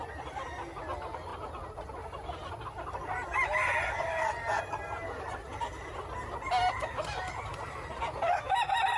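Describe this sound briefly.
A large flock of chickens clucking and chattering without a break.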